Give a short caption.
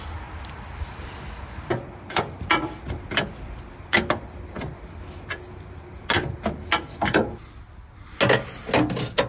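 A wrench clicking and clinking against steel hydraulic hose fittings as new hoses are threaded on and tightened. The clicks are sharp and irregular, coming in quick runs.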